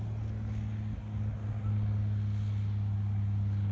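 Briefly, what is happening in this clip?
Diesel engines of heavy equipment, a Kubota excavator and a Bobcat loader, running steadily.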